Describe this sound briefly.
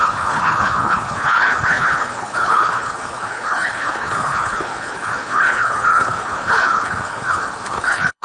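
Many birds calling over one another: a dense, continuous chatter of short rising-and-falling notes.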